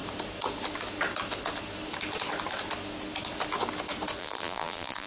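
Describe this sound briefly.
Computer keyboard keys clicking irregularly as they are typed on, close to the microphone.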